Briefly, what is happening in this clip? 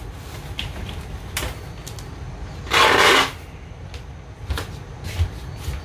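Kitchen handling sounds during food preparation: scattered light clicks and knocks.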